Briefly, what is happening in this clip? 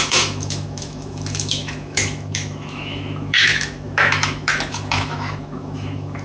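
Eggs being cracked with a fork over a stainless-steel mixing bowl.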